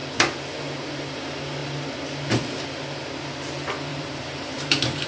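Stainless-steel plates and bowls knocking and clinking as they are picked up and stacked, about five sharp knocks, the loudest about two and a half seconds in and just before the end. A steady low hum runs underneath.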